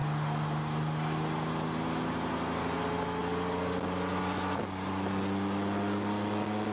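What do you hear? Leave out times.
Race car engine heard from inside the cockpit, loud.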